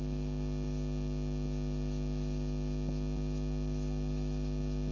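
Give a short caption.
Steady electrical mains hum with a stack of even tones, and a few faint ticks from a marker writing on a whiteboard.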